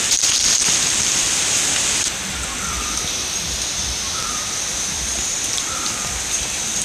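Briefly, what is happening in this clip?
Forest ambience.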